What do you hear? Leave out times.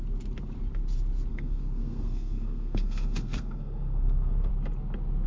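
Car driving slowly on a gravel road, heard from inside the cabin.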